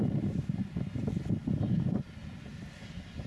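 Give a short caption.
Wind gusting on the microphone in heavy low rumbles, with the thin whine of a radio-controlled model seaplane's motor and propeller flying overhead.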